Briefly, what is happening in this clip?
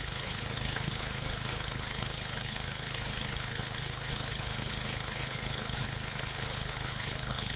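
Snowblower's small gasoline engine running steadily at one constant speed, with no revving.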